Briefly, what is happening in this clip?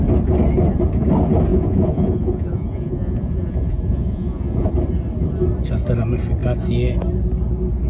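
Passenger train in motion heard from inside the carriage: a steady rumble of the wheels on the track with an even hum.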